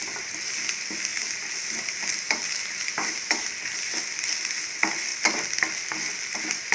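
Sliced onions, green chillies and dried fish sizzling steadily in oil in a nonstick frying pan on high flame, with a wooden spatula scraping and tapping against the pan as it stirs, in short irregular knocks about once or twice a second.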